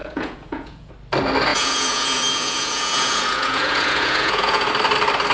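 Table saw cutting through a thin wooden board, a loud, steady whine mixed with the rasp of the blade in the wood. It starts abruptly about a second in and stops sharply near the end, after a few light knocks of the board being handled.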